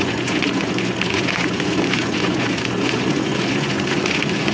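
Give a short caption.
Steady ride noise of a bicycle rolling over a dirt trail, picked up by a camera zip-tied to the bike: tyre rumble and frame vibration with constant small rattling clicks.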